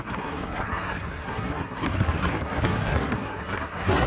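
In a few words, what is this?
wind noise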